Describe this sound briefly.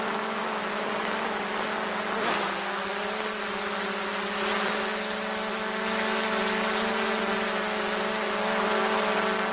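DJI Mavic 2 Pro's motors and propellers whining steadily in flight, heard close up from a camera mounted on the drone.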